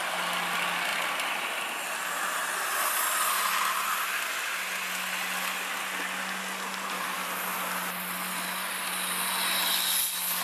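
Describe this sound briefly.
Electric model trains running on sectional track: the motors whir and the wheels run on the rails, getting louder and softer as the trains pass, over a steady low hum.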